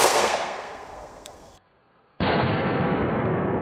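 A .45 ACP Smith & Wesson Shield pistol shot: a sharp report that echoes and fades. About two seconds later a second, duller blast sets in and dies away slowly.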